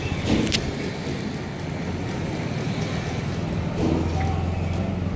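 Outdoor urban background: a steady low traffic hum, swelling briefly near the end, with one sharp click about half a second in.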